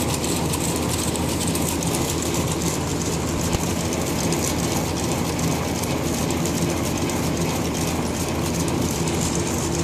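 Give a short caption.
High-speed coffee stirrer stick packing machine running, wrapping wooden sticks individually in paper with a steady, rapid mechanical clatter.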